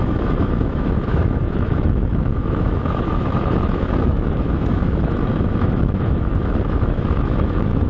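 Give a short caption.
Motorcycle cruising at highway speed: a steady engine and road drone with wind rushing over the microphone, and a steady high whine riding over it.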